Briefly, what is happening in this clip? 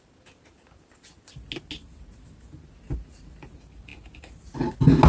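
Plastic housing parts of a Milwaukee M18 circular saw being handled during reassembly: a few faint clicks.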